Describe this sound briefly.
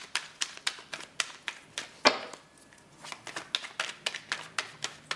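Tarot deck being shuffled overhand by hand: a quick, uneven run of card-on-card clicks and flicks, broken by three louder slaps.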